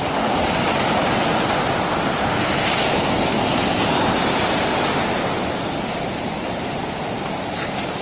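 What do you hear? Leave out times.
Rough sea surf breaking on a beach.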